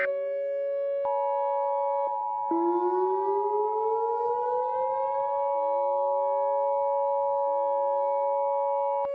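EAS two-tone attention signal: the harsh paired-tone alarm starts about a second in and cuts off near the end. Under it, civil defense sirens hold a steady wail while others wind up in pitch again and again. A short screeching data-header burst ends just at the start.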